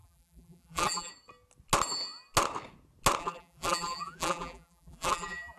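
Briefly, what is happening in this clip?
Rapid pistol fire, about two dozen shots, with steel plate targets clanging and ringing after many of the hits.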